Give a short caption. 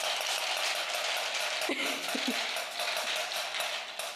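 Battery-powered walking toy dog on a leash running: its small motor and gears give a steady whirring clatter with fast regular clicks as it moves over the tile floor.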